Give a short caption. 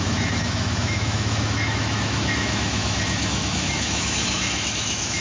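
Canadian Pacific GE diesel locomotives working hard at low speed as they approach and pass, engines running loud and steady under load. They are straining to get a 53-car train moving, which the uploader says brought on wheel slip.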